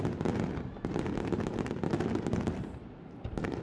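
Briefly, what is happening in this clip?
Aerial fireworks shells bursting in a dense, rapid barrage of bangs that comes in waves with short lulls.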